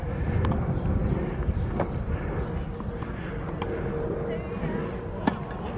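Tennis ball being bounced and then struck with a racket for a serve: a few sharp clicks, the loudest about five seconds in, over a low wind rumble on the microphone.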